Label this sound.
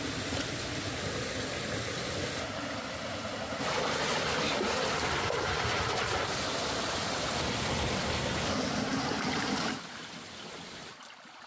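stream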